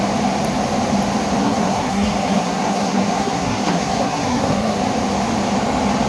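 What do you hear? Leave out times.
Steady mechanical drone of a repair-shop bay, a low hum over an even noise.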